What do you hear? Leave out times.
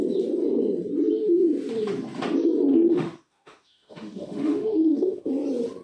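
Several male Rampuri pigeons cooing, their low coos overlapping almost without pause.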